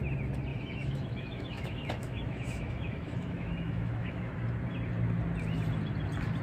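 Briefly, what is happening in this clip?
Birds chirping in short, scattered calls over a steady low hum.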